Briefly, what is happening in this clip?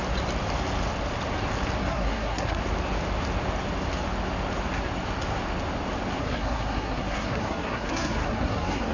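Steady low rumble of city traffic, with no single event standing out.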